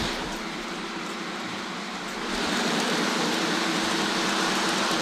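Lionel Polar Express model train running on its track: a steady hiss and hum of wheels and motor, getting louder about two and a half seconds in.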